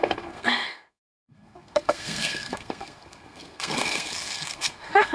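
Light clicks, knocks and rustles of a plastic hanging feeder and feed scoop being handled over spilled pellets, with a short laugh partway through.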